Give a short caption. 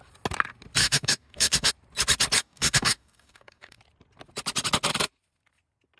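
Cordless drill running in short bursts, boring pilot holes into a wooden mounting block.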